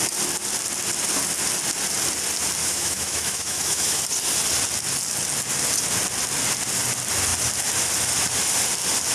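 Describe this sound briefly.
Steady hiss of heavy rain pouring down, mixed with fried rice sizzling in a wok and a metal spatula scraping and clacking against the pan as the rice is stirred.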